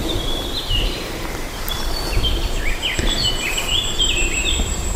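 Songbirds singing in woodland: a string of short chirping notes and quick pitch glides, with a thin, steady high tone joining in the second half, over a low background rumble.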